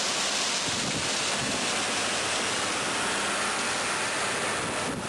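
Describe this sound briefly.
Loud, steady rushing of wind on the microphone over the running of farm machinery.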